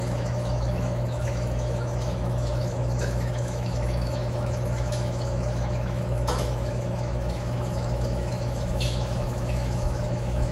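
Reef aquarium's circulation running: a steady low pump hum under a constant trickle and drip of moving water, with a sharp click about six seconds in.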